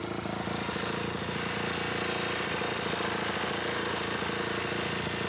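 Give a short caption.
Motorcycle engine running steadily at road speed, with wind rush, picked up by a loose camera hanging against the bike's fairing.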